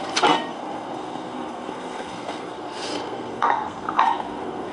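A ceramic dinner plate set down on a hard floor: two sharp clinks about half a second apart, each with a short ring.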